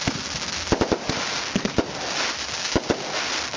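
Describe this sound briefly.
Fireworks display: a rapid, unbroken barrage of aerial fireworks launching and bursting, with sharp bangs and dense crackle.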